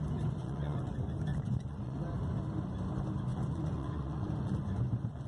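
Intercity bus engine running at low speed, a steady low drone heard from inside the passenger cabin.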